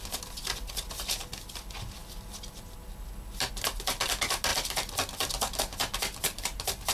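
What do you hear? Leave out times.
A tarot deck being shuffled by hand: fast runs of card-on-card clicks and slaps, in three stretches with short pauses between.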